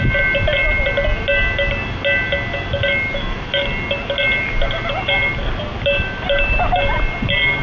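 Small metal bells ringing over and over in an uneven jangle, a few fixed pitches sounding in turn, over a low rumble.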